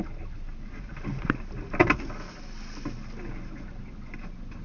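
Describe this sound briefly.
Steady low rumble of a small fishing boat sitting on the water.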